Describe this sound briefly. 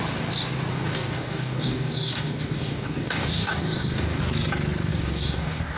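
Metal hand tools clinking and clanking.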